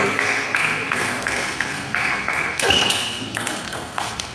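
Table tennis rally: the celluloid ball clicking off the bats and the table in an even rhythm, about three hits a second.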